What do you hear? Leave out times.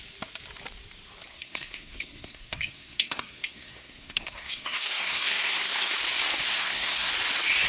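A slotted skimmer clicks and scrapes against a cast-iron kazan with a little oil sizzling.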